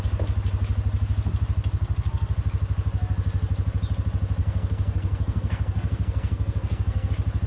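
Farm vehicle engine idling steadily, a low even pulse of about ten beats a second.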